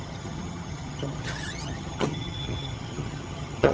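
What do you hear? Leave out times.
Fireworks going off at a distance.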